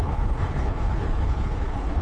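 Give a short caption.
Steady riding noise while moving fast: a heavy wind rumble on the microphone, with an even, unchanging whine from the vehicle's drive or tyres.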